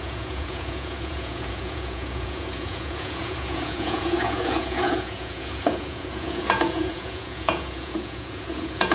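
Aloo matar curry sizzling in a cooking pot, with a spoon stirring it and knocking sharply against the pot four times in the second half.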